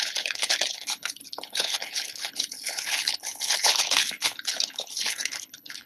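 Thin plastic bag crinkling and tearing as it is pulled open and crumpled by hand to free a bottle; the crackling stops about five and a half seconds in.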